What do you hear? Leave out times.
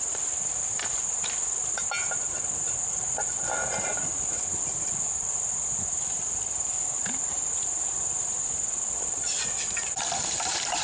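Insects chirring in a steady, high-pitched drone.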